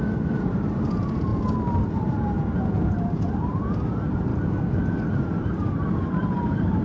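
Police car siren on a slow wail: each cycle climbs quickly and then falls slowly, repeating about every five seconds, with a new rise near the end. Under it runs steady road and engine noise from a car at highway speed.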